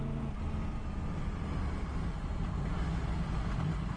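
Yamaha MT-10's crossplane inline-four engine, with Akrapovic exhaust, running as the bike rides along. Its clear, even engine note fades about half a second in, leaving a steady low rumble.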